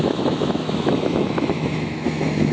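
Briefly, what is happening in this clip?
Wind blowing on the microphone, a steady rushing with crackly buffeting.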